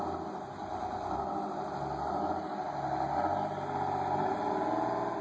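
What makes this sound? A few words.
bus engine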